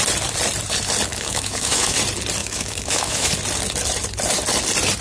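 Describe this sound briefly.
Thin clear plastic wrap crinkling and rustling in irregular crackles as hands pull and peel it around a small inverter unit.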